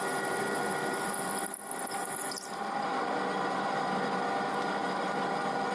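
Metal lathe running steadily while a twist drill in the tailstock chuck bores into the end of a spinning metal bar, with a high cutting whine. A little over two seconds in, the drill is backed out and the whine stops, leaving the lathe's steady running hum.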